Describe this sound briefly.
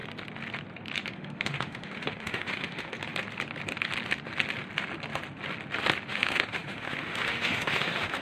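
Plastic wrapping and packaging crinkling and rustling as hands unwrap a wallet from its pouch.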